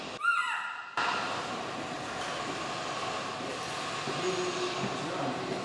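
A baby macaque gives one short, high-pitched call that rises and falls, about half a second in; after it there is only steady background noise.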